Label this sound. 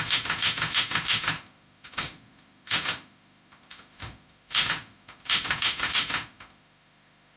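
typewriter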